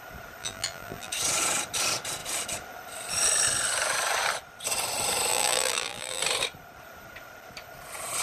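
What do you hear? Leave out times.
Hand turning tool cutting a spinning wooden vase blank on a wood lathe.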